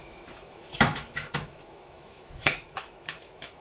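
A series of short, sharp clicks made by hands at a desk: three close together about a second in, then four more in the last half.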